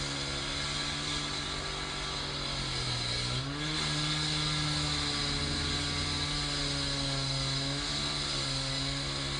refrath, steinbreche, strassenbau
bauarbeiter und maschine zum durchsägen des strassenasphalts, morgens
soundmap nrw - social ambiences - sound in public spaces - in & outdoor nearfield recordings